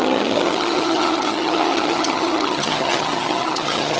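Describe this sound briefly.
Beta Xtrainer two-stroke dirt bike engine being ridden.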